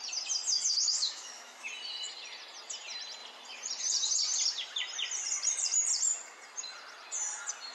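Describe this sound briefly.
Birds chirping and singing in repeated bursts of high calls.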